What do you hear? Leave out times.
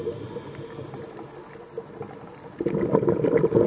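Scuba diver's exhaled breath bubbling out of the regulator, heard underwater.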